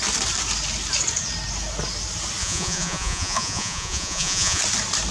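Scattered crackles and snaps of dry leaves and twigs as monkeys move about in the undergrowth. The loudest is a single sharp snap about three seconds in. Under them runs a steady high hiss.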